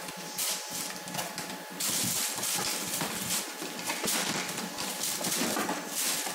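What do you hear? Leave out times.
Himalayan kittens scrambling on a wire-mesh play tunnel, their paws and claws making faint irregular taps, scratches and rustles on the mesh and tinsel.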